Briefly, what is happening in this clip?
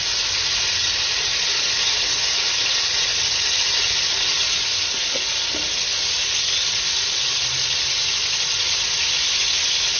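Sliced mushrooms sizzling in hot oil in a pot, with a steady frying hiss.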